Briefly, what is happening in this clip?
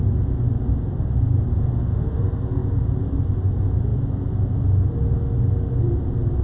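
A steady, loud low machine rumble runs without a break, like a building's heating or ventilation unit running.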